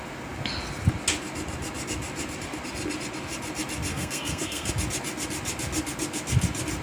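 Colouring in on paper: a peach colour rubbed in quick, steady back-and-forth strokes across a workbook page. Two soft thumps, about a second in and near the end, are the loudest sounds.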